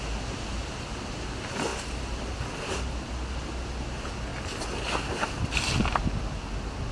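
Brief rustles and scuffs from a man's clothing and feet as he moves on leaf litter, over a steady background hiss; a few scattered rustles, then a louder cluster a little past the middle.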